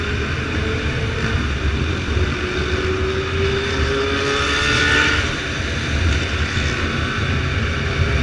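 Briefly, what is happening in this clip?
Motorcycle engines under way in a group ride, with wind noise over the bike-mounted camera.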